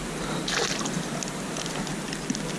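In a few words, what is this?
crow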